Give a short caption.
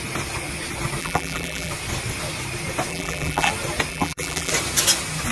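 Scattered light clicks and knocks of a spoon, a ladle and lasagna sheets being handled on a baking tray.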